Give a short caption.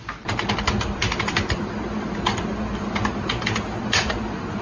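Typing on a laptop keyboard.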